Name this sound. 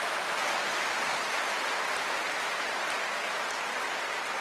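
applause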